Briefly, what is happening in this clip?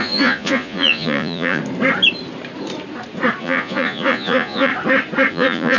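Ducks quacking.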